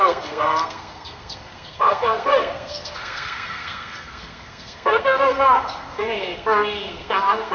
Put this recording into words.
Teacher making student in line 放學老師整隊聲